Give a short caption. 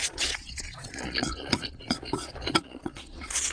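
Close-miked eating sounds of Indomie mi goreng noodles.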